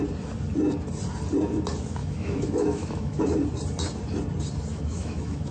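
Hands punching down and kneading risen whole-wheat bread dough in a stainless steel bowl to degas it after its rise: soft, dull squishes and thumps about once a second, dying away over the last couple of seconds.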